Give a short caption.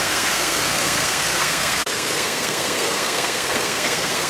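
Waterfall and river water rushing, a steady even hiss.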